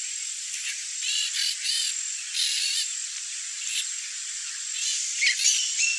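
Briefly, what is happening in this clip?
Wild outdoor ambience.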